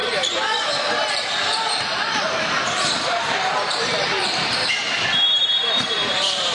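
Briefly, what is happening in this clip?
Indoor basketball game: a basketball dribbling and bouncing on a hardwood gym floor over a steady hubbub of many voices from players and spectators, echoing in a large hall. Brief high squeaks, typical of sneakers on the court, come several times.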